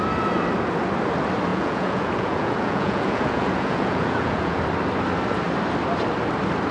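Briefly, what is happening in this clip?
Steady rushing noise of wind on the microphone and river water.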